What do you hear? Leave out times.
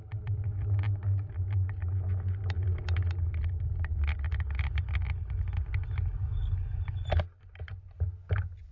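Beaster BS11 electric scooter riding, heard from a GoPro mounted on it: a loud low rumble from the wheels and wind.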